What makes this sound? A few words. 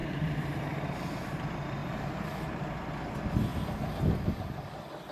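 tractor engine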